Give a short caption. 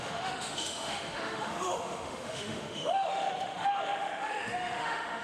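A basketball bouncing on a hard court during live play, with people's voices from around the court throughout.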